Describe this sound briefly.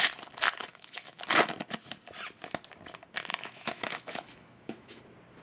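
A trading card pack wrapper being torn open and crinkled in the hands.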